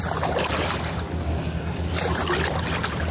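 Kayak paddle strokes in shallow water: short splashes and drips from the paddle blade about once a second, over a steady low hum.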